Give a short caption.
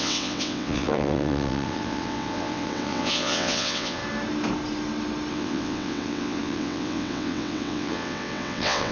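GF AgieCharmilles HPM 1000U milling machine running through a pallet change.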